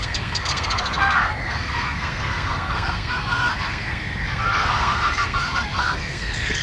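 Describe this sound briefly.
Dense chorus of many waterbirds calling, with short calls overlapping continuously and no let-up.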